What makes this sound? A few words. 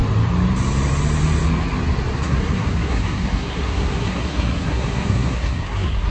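vehicle engine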